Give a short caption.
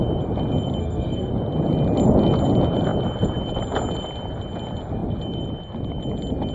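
Hardtail bike with skinny tyres rolling fast down a dry dirt trail: a steady rush of tyre and wind noise with the frame and parts rattling and clinking over every bump.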